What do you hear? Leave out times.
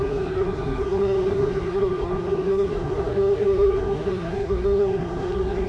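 Kawasaki ZX-25R's 250 cc inline-four, fitted with an SC-Project exhaust, running at high revs in sixth gear at a steady highway cruise.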